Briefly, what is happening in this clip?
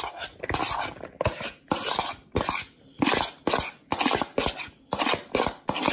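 A knife or metal utensil scraping and tapping chopped boiled egg and celery off a plastic cutting board into a mixing bowl.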